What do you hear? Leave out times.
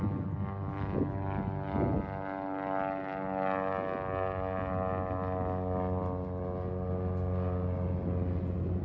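Cessna 172 floatplane's piston engine and propeller droning steadily as it climbs out after takeoff. The pitch falls slightly as the plane passes by.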